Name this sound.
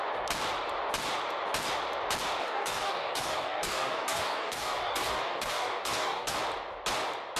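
pistol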